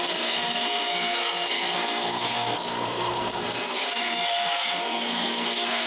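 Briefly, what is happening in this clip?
Bench grinder running with a polycarbonate mirror sheet pressed against its wheel, grinding the plastic edge to shape. The rasping grinding noise varies in strength over the motor's steady hum.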